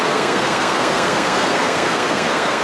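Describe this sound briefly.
Ocean surf breaking and washing up a sandy beach: a continuous rushing wash that swells and eases gently as each wave comes in.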